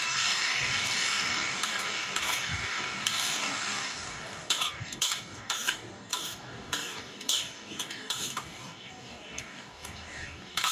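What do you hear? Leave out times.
Metal spoon scraping and tapping on a metal plate while gathering up the last grains of rice.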